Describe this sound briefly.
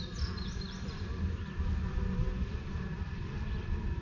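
Honeybees buzzing faintly around a hive entrance over a low, uneven rumble.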